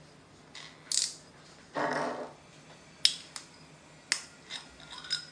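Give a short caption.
Metal screw cap twisted off a glass bottle of Chungha rice wine.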